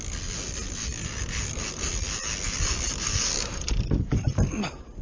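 Steady hiss of wind and water around a kayak on open sea, which cuts off about three and a half seconds in, followed by a quick cluster of knocks and bumps from the kayak and its gear.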